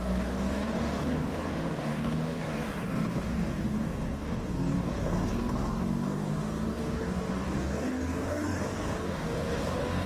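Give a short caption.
Engines of vintage WW2 military vehicles running in a moving convoy.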